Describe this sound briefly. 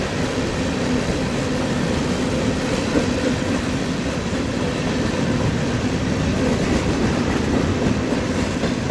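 Covered hoppers and tank cars of a CSX manifest freight train rolling steadily past, their wheels running along the rails.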